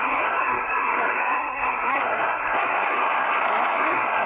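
Steady static hiss from a Tecsun PL-330 portable radio's speaker. The radio is tuned to a weak, distant AM station at 680 kHz in synchronous upper-sideband mode, and the hiss is band-limited and muffled, with no clear voice above it.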